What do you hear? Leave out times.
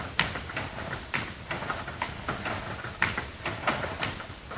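Table tennis ball clicks during robot practice.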